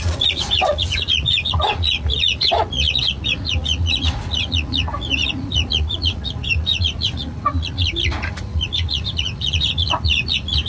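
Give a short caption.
A small flock of young chickens peeping in rapid, high-pitched runs with short pauses, mixed with occasional short clucks.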